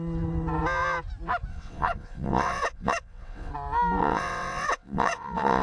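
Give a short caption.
Canada goose honks and clucks, loud and overlapping.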